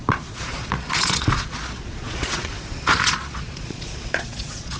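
Light rustling and a few soft clicks as fabric and a throw pillow are handled and moved on a cutting mat.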